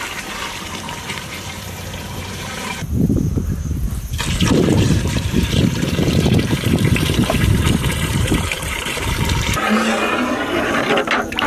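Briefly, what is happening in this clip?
Water poured from a large plastic can into a big metal cooking pot of chopped vegetables.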